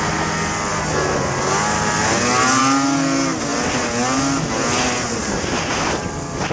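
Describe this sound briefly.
Ski-Doo snowmobile engine being ridden, revving up and down with the throttle.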